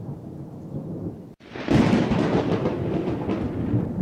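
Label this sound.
thunder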